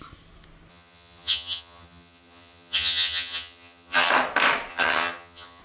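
A handful of small polyhedral letter dice being rattled and rolled onto a table. A few single clicks come first, then a dense clatter that peaks near the end.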